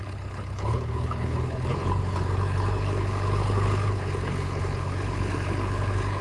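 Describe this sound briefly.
Diesel engine of a JCB 3DX backhoe loader running under working load.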